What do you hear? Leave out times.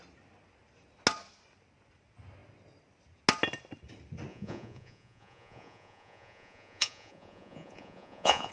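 Hand hammer striking rock in slow, irregular blows, about six sharp clinks each with a short ring, as stone is broken by hand.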